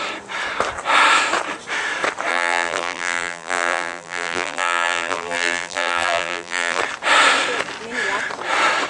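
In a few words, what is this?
breathing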